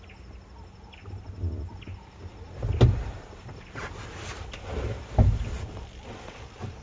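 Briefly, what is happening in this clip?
A steady, high-pitched insect trill with a fine pulse, with scattered rustles and knocks over it.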